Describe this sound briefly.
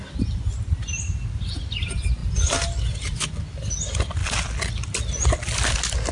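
A small metal hand hoe chopping and scraping into loose soil, digging a hole in irregular strokes, with small birds chirping in the background.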